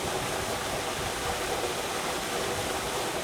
well water surge sewer intake1
recorded with Sony PCM-D50, Tascam DAP1 DAT with AT835 stereo mic, or Zoom H2
intake, sewer, surge, water, well